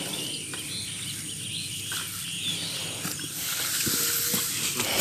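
Rural outdoor ambience: a steady high hiss of insects with small bird chirps. Toward the end, black irrigation hoses rustle as they are dragged through dry grass, with footsteps.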